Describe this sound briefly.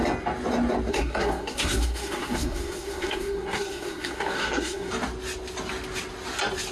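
Hands-on plumbing work.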